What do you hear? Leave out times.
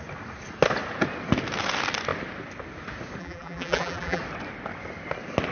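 New Year's Eve fireworks and firecrackers going off all around: a continual run of sharp bangs and pops at irregular intervals, some loud and close, others distant, with a brief hissing burst late on.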